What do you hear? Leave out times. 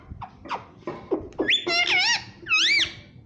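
Indian ringneck parakeet vocalizing: soft scratchy chatter first.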